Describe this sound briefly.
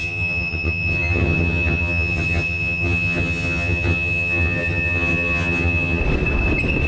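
CSX freight train of gondola cars rolling past on curving track: a steady rumble of steel wheels on rail.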